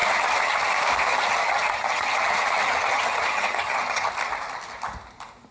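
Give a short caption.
A large audience applauding in an auditorium.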